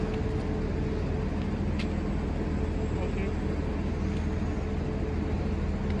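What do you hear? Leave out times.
Bus engine idling close by: a steady low hum that holds even throughout.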